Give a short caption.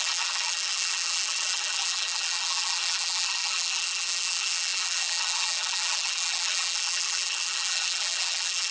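Belt grinder grinding a steel knife blade.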